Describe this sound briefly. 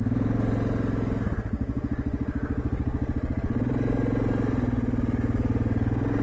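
Yamaha ATV engine running at trail speed with the throttle rising and easing, pulling through mud.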